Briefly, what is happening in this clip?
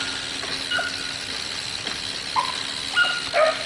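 A dog barking over and over in short, sharp yips, some in quick clusters of two or three, over a steady background hiss.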